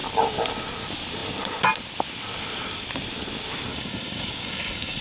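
A few sharp metallic clinks, the loudest cluster about two seconds in, as a cast-iron Dutch oven's wire bail shifts on a coiled-handle pot-hanger hook.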